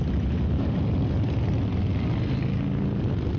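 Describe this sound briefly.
A pack of cruiser motorcycles riding together, their engines giving a steady low rumble.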